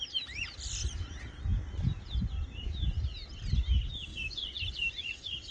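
Caged towa-towa (chestnut-bellied seed finch) singing: a continuous fast run of high chirped and whistled notes that slide up and down.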